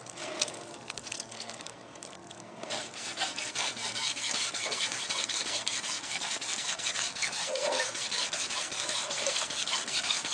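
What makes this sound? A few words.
hand saw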